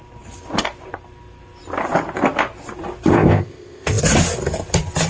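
Cardboard boxes being handled: scraping and rustling of cardboard, with a sharp knock about three seconds in as a box is set down.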